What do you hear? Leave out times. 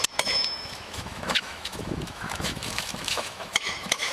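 Roofing hammers striking nails on the roof, in quick runs of sharp blows, some with a brief metallic ring, coming in three bursts.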